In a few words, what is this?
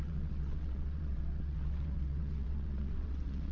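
vehicle engine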